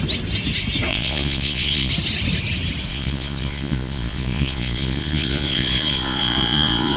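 The thin whine of an RC plane's brushless electric motor and propeller comes in about five seconds in and rises in pitch near the end. Before that, a bird gives a rapid ticking trill of about five ticks a second, over a steady low rumble of background noise.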